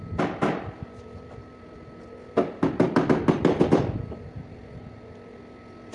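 Hammer blows on the crumpled rear fender and apron sheet metal of a Ford Taurus, straightening collision damage. Two strikes come about half a second in, then a fast run of about ten strikes near the middle, and one more near the end.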